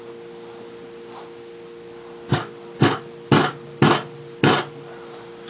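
Five sharp knocks about half a second apart, from a paintball gun being banged to shake a jammed paintball out of its barrel.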